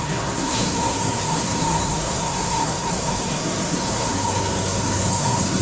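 Steady drone of running shop machinery: a constant rush with a thin, steady whine and a low hum under it.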